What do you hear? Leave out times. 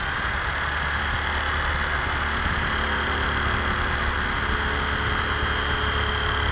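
Stanley STEL101 400 W corded electric drill spinning up.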